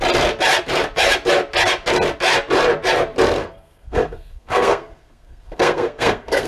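Hand hacksaw cutting an angled corner off a metal rain gutter: a fast run of rasping back-and-forth strokes, about three or four a second, with a couple of short pauses a little past the middle before the strokes pick up again.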